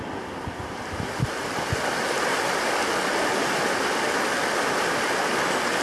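Rustling with a couple of short knocks as gear is handled, then, from about a third of the way in, a shallow rocky mountain creek rushing steadily.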